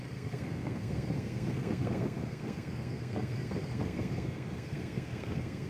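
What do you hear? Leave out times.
Wind buffeting the microphone of a vehicle travelling along a road, a loud steady rush with the vehicle's running noise underneath.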